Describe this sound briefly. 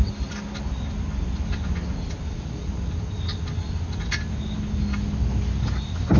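Light, scattered clicks and knocks of a metal sailboat boom and its fittings being handled, over a steady low hum and faint outdoor background.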